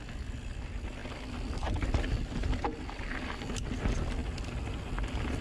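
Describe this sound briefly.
Santa Cruz Megatower full-suspension mountain bike descending a dirt and gravel trail: tyres rolling over the surface with a steady low rumble, and scattered clicks and rattles from stones and the bike.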